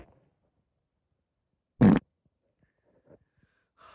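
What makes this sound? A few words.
fart sound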